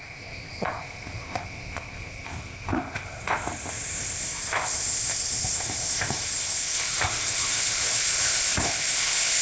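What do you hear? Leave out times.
Butter sizzling as it melts and foams in a hot nonstick frying pan.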